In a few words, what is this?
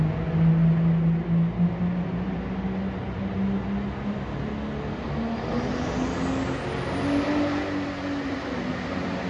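tractor engine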